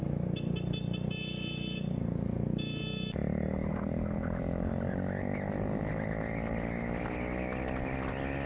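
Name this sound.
motorcycle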